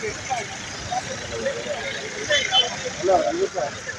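Voices talking over steady street traffic noise.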